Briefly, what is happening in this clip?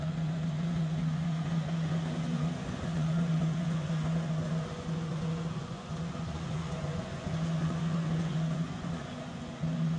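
A rice combine harvester's engine running steadily with a loud, even drone and mechanical noise.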